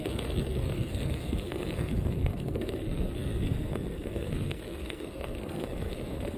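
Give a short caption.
Mountain bike rolling down a dirt and gravel trail: a steady rumble of tyres on loose ground with wind buffeting the camera microphone, and frequent small clicks and rattles.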